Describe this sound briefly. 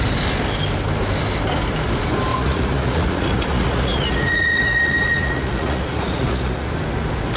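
Diesel-hauled passenger train moving through the station, a loud steady rumble.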